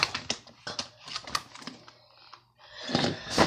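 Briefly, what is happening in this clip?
Close-up handling noise: a quick run of clicks and rattles.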